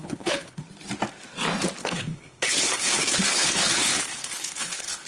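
Cardboard shoebox being handled, with a few sharp taps and scrapes, then tissue paper crinkling loudly for about a second and a half, starting about two and a half seconds in.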